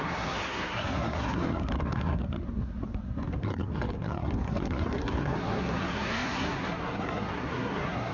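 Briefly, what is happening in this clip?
Ferrari 458's V8 engine running under heavy wind rush on the microphone of a car pacing it at speed.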